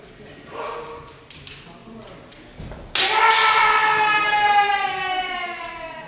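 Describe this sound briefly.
A kendoka's kiai.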